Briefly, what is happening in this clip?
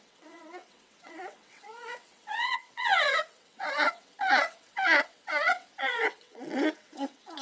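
American Staffordshire terrier puppies whimpering.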